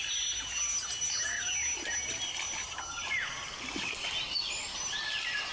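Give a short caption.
Many birds chirping and calling over one another in open country.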